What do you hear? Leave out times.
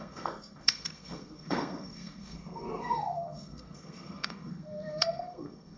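Light metal clicks and clinks as a piston and connecting rod are turned over in the hands.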